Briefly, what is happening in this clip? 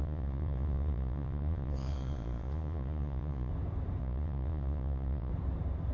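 Steady low rumble of idling diesel trucks.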